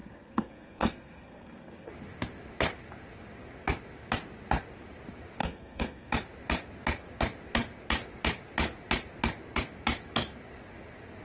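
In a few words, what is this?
hammer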